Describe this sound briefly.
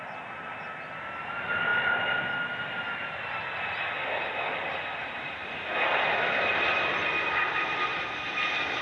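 Boeing 757 freighter's twin jet engines as it passes on approach with gear down.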